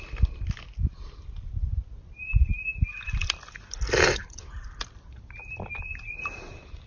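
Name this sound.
bird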